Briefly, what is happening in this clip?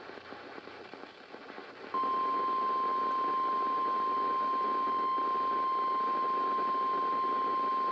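NOAA Weather Radio emergency alert from weather radio receivers.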